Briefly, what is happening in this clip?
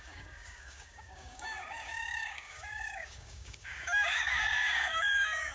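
Several gamecocks crowing one after another, some faint and further off.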